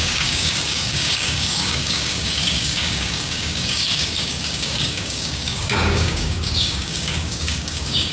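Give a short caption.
Salmon fillet sizzling and crackling in hot oil in a frying pan, the sizzle easing off gradually.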